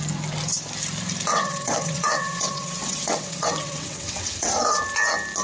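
Chopped onion and chana dal sizzling in oil in a metal kadai, stirred with a steel spoon. From about one and a half seconds in, the spoon knocks and scrapes against the pan several times, each knock ringing briefly.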